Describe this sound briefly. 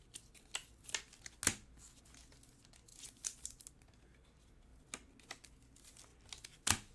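Trading card packaging being handled and opened: foil and plastic wrappers crinkling and tearing, with scattered sharp clicks and taps.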